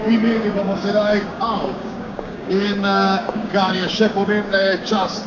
Maribor, Slovenija - city as football match auditorium, waking
Maribor, Slovenia, 30 September 2014, 23:05